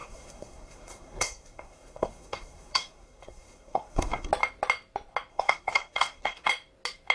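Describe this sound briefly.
Food sizzling in a frying pan while being stirred.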